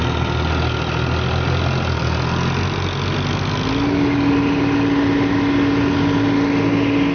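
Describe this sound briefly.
Diesel engine of an Eicher 557 tractor running, bogged down in deep mud.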